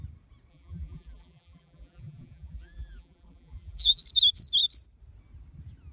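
A caged papa-capim (Sporophila seedeater) sings one short phrase of about half a dozen quick, high notes that rise and fall, lasting about a second and starting some four seconds in.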